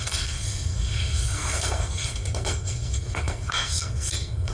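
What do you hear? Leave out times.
Paper pages of a paperback book rustling and swishing as they are handled and turned.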